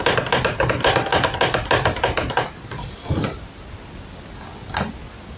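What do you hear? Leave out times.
Stick stirring thick paint in a small paint pot, knocking and scraping against the pot's sides in rapid, irregular taps.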